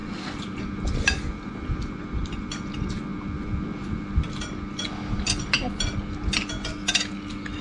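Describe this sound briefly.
Metal spoons clinking and scraping against ceramic bowls, in irregular sharp clicks, over a steady low hum.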